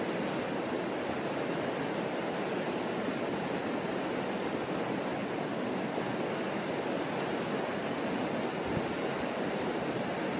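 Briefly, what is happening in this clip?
Steady, unbroken rush of the Mississippi River pouring over the rock falls and rapids at Chain of Rocks.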